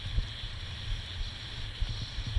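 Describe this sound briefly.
Wind buffeting the microphone of a skier's worn camera during a fast descent, a steady low rumble.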